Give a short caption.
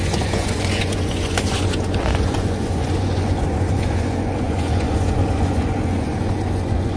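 A vehicle engine idling, a steady low hum with no change in speed.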